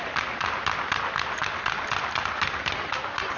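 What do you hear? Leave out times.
A fireworks battery firing a fan of white shots in quick succession.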